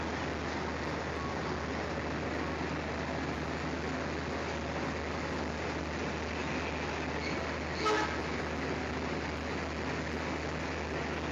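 Indian Railways diesel locomotive's engine idling steadily, a continuous low hum. A single short, sharp sound cuts in about eight seconds in.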